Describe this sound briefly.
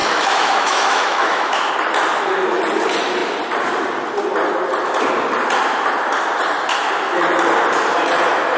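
Table tennis ball repeatedly clicking off paddles and the table in a rally, with voices in the background.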